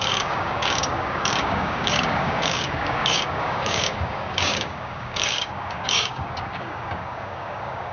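Ratchet tie-down strap being cranked, its pawl clicking with each stroke of the handle about every half second, then a short pause and one more stroke near the end. The strap is tightening to lift the load.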